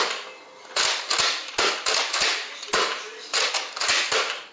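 Nerf Elite Retaliator dart blaster being primed and fired in quick succession: about ten sharp plastic clacks, some in close pairs, each with a short echo off the room.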